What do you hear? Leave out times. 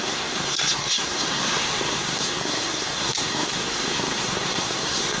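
Domestic cat purring steadily close to the microphone.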